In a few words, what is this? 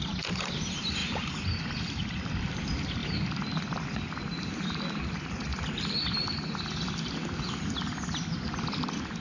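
water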